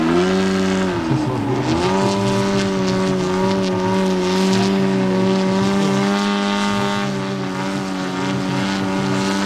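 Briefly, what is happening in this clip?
Hornet HE125 125cc petrol engine and 29x12-inch propeller of a Carbon Cub Superlight RC model plane running in flight.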